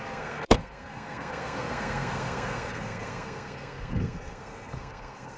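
A vehicle door slams shut with one sharp bang about a second in. After it, an engine hums steadily under road noise, with a softer thump near the end.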